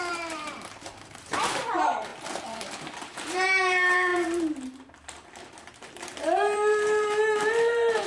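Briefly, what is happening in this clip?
Children's voices calling out and vocalising without clear words, over the crinkle of plastic Doritos bags being torn open and shaken out.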